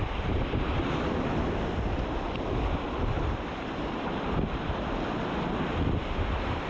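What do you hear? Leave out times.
Rushing whitewater splashing around a kayak on a fast river, a loud, steady churn with wind buffeting the microphone.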